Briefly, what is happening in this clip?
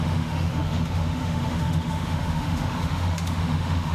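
Loud, steady low motor hum from kitchen machinery.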